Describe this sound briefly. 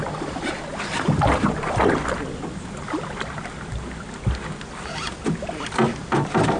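Scattered knocks and clunks on a small wooden boat, over a low steady wash of water and wind.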